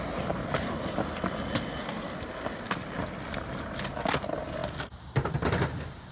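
Skateboard wheels rolling over rough concrete and asphalt, broken by several sharp clacks of the board popping off the ground and slapping down on landings. The rolling noise drops away suddenly about five seconds in.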